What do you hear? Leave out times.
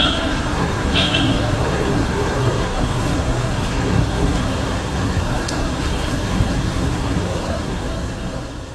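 Steady outdoor background noise like traffic.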